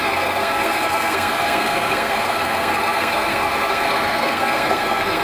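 Small bench metal lathe running steadily, its four-jaw chuck spinning while a turning tool faces the end of a phosphor bronze bushing blank.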